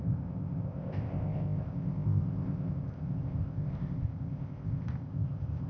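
Castle Hill funicular car rolling along its track: a steady low rumble with a few faint clicks.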